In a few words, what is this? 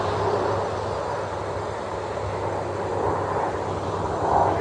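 engine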